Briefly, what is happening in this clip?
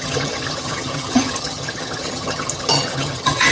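Curry simmering in an aluminium pot, with a few sharp clinks of a spoon against the pot as ground masala paste is added and stirred in.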